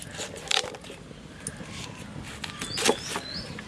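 Kitchen knife cutting through the crisp stalks of a fresh cauliflower on a wooden board: a few separate sharp cuts and snaps, one just under a second in and the loudest about three seconds in.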